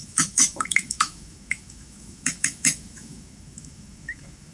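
Light, scattered clicks and taps from adding a capsaicin hot-pepper additive to a plate of borscht: a quick run of them in the first second or so, then three more a little before the three-second mark.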